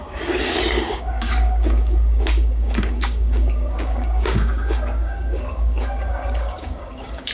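A man chewing a mouthful of stir-fried field rat and sticky rice: wet, squishy mouth and lip-smacking sounds, with a short hissing burst about half a second in and several sharp clicks.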